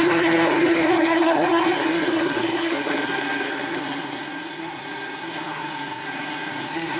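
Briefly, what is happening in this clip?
Boxford lathe running with a steady whine while a ball-turning tool cuts a ball end on a steel chuck-key bar.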